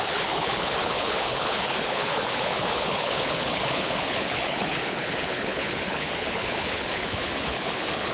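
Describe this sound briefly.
Steady rushing of flowing water, easing slightly.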